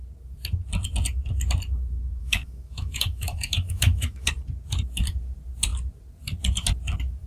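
Typing on a computer keyboard: quick, irregular key clicks with a couple of short pauses, over a steady low hum.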